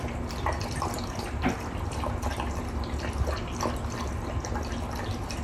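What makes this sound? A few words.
dog drinking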